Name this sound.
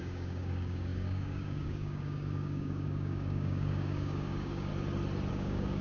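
litter vacuum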